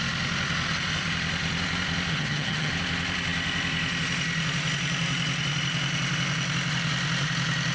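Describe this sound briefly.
BMW S1000RR inline-four engine idling steadily.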